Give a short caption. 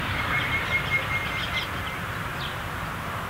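Birds chirping and calling over faint, steady outdoor background noise.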